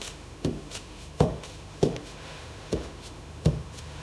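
Halved potato stamp loaded with acrylic paint being dabbed onto a cotton tote bag: about six faint, soft taps, irregularly spaced.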